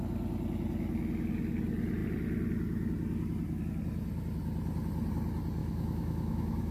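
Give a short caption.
Cold start of a 1990 Chevrolet C1500's built 350 V8 with headers and a Borla exhaust: the starter cranks briefly.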